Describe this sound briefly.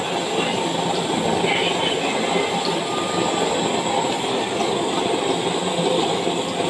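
Samosas deep-frying in hot oil in an iron kadai: a steady, dense sizzle.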